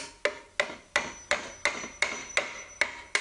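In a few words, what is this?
hammer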